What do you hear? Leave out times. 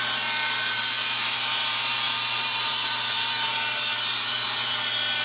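A table saw runs, ripping a pressure-treated 2x8 board.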